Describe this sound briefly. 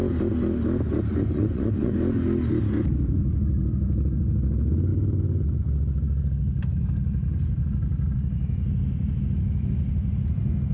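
ATV engines running continuously, their revs rising and falling.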